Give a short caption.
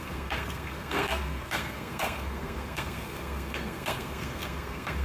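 Steel spoon stirring a boondi drink in a plastic bowl, knocking against the bowl in irregular light ticks.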